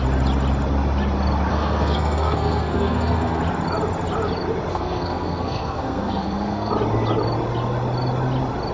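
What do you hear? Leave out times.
Outdoor summer ambience of insects chirping.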